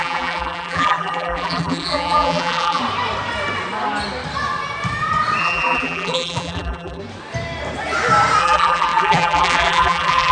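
Indoor volleyball rally in a large, echoing gym: overlapping voices of players and spectators with the knocks of ball contacts. The voices swell suddenly about seven and a half seconds in and stay loud to the end.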